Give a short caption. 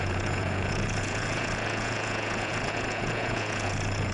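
A scooter's small engine running steadily while riding, its low hum stepping slightly up and down in pitch a few times, over a constant rushing noise.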